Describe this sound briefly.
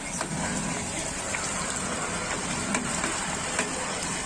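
Sliced potatoes sizzling in hot oil in a nonstick frying pan, a steady hiss, with a few light taps of a metal spatula stirring them.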